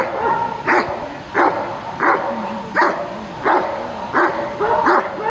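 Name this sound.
dog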